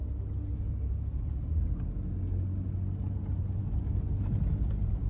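Car engine and tyres rumbling over a rough dirt road, heard from inside the cabin, growing slightly louder as it goes.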